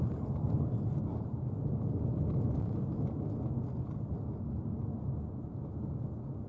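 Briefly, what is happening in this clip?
Steady low rumble of tyre and road noise heard inside the cabin of a Mazda Biante minivan as it drives over a rough road surface.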